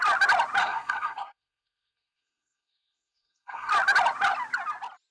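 A bird's gobble, a fast rattling call about a second and a half long, heard twice about four seconds apart. The two calls are alike.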